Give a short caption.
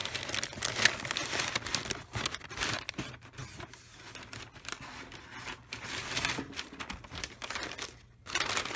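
Packing paper crinkling and crumpling, with rustling and some tearing, as a shipping box is unpacked by hand. The crackling is irregular and comes in spurts.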